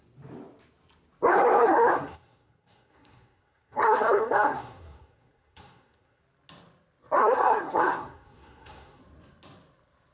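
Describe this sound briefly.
A puppy barking.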